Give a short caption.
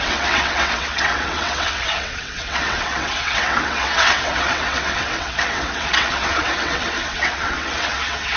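Kitchen faucet running into a bowl of dried red kidney beans as they are washed by hand.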